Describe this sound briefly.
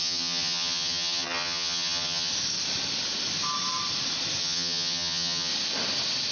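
A steady, loud hiss, like escaping air, at a chair back heat press in a workshop, broken by a few scattered knocks and clicks.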